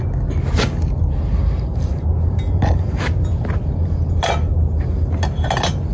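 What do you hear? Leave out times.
Sharp metallic clinks and knocks, about a dozen at uneven intervals, from steel ingot molds and crucible tongs being handled and set down between pours of molten metal, over a low steady rumble.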